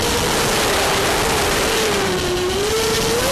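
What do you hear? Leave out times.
ImmersionRC Vortex 250 Pro racing quadcopter's brushless motors and propellers, heard from the camera on board: a buzzing whine that wavers up and down in pitch as the throttle changes, over a constant rush of air.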